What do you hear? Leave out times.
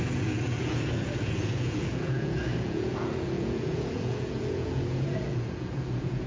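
A steady low rumble, like a running motor, under faint higher background sounds.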